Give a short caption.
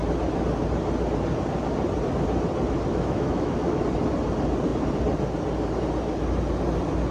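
Cabin noise inside a CRRC-built MBTA Orange Line subway car in motion: a steady rumble of the train running on the rails.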